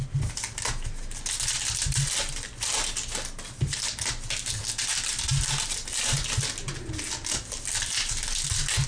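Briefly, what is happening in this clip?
Foil wrapper of a Panini Phoenix football card pack crinkling and tearing as gloved hands rip it open and peel it apart, a long run of irregular crackles with a few soft low knocks from handling.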